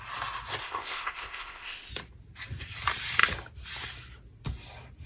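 A sheet of paper rustling and sliding as it is folded in half and hands smooth down the crease, in several faint swishes.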